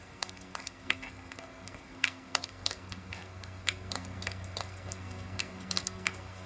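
Small plastic toy pieces being handled, giving a scattering of light, irregular clicks and taps over a steady low hum.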